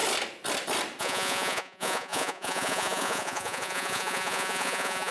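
Pneumatic impact wrench hammering on a rusted, seized subframe cradle bolt that has just been heated with a butane torch to free it: a few short bursts, then one long continuous run from about two and a half seconds in.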